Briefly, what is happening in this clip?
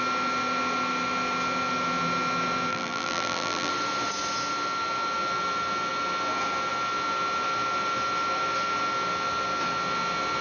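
Cincinnati 350-20 RK centerless camshaft grinder running with a steady whine and a constant high tone.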